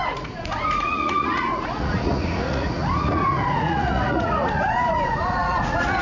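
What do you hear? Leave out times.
Several roller coaster riders whooping and cheering at once, in overlapping calls that rise and fall in pitch, as the train rolls into the station.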